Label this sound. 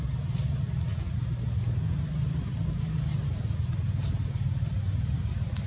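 forest ambience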